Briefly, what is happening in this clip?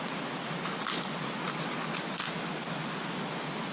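Dry shredded cedar bark and fireweed fluff tinder crunched and worked between gloved hands: three short crisp crunches over a faint steady hiss.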